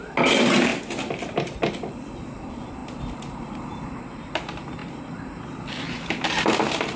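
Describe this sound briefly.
Intermittent handling noises.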